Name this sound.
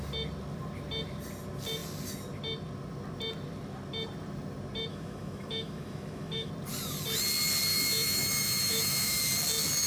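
anaesthesia monitor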